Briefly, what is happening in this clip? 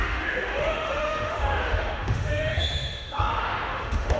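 Dodgeballs repeatedly bouncing on a wooden gym floor and smacking off players, with many sharp hits throughout, amid overlapping shouts and chatter from the players, echoing in a large gymnasium.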